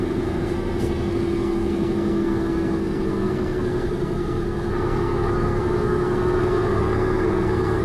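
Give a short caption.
Mercedes-Benz O405 N2 city bus engine running with a steady drone.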